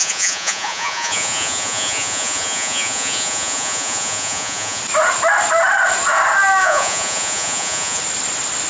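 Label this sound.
rooster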